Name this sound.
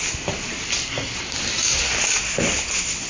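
fur rustling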